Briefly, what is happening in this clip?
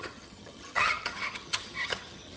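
Hand work among the engine-bay hoses and fittings: rubber and plastic parts squeak, click and rattle as they are twisted and pulled loose. The sounds come as a string of short, irregular squeaks and knocks.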